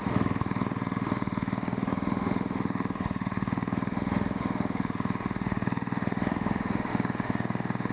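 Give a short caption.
1968 Ariens snowblower's engine running at a steady speed, cold, just after being pull-started.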